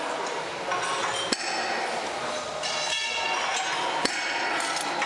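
Iron weight plates on a loading pin clinking with a metallic ring, with two sharp metal clanks, one about one and a half seconds in and one about four seconds in, over a steady background noise.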